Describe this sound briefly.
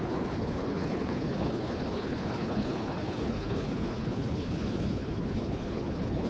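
Ocean surf breaking and washing up a sandy beach in a steady rush that swells and eases, with wind buffeting the microphone.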